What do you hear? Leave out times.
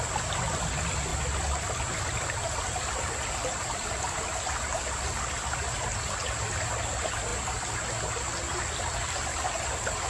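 Shallow, rocky creek trickling steadily over stones.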